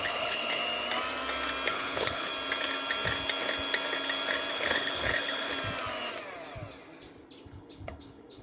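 Electric hand mixer beating two egg whites to a light froth, its motor running with a steady whine that steps up slightly in pitch about one and a half seconds in. Around six and a half seconds in it winds down and stops, followed by a few faint clicks.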